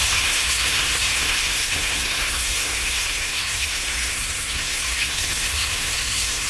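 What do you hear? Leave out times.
Pangas fish pieces sizzling steadily as they fry in oil in an iron kadai, with a few light scrapes and taps of a metal spatula against the pan.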